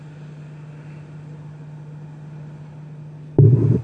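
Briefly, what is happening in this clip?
Hot air rework station blowing on a low air setting while it reflows solder under a board connector: a steady airy hiss over a low hum.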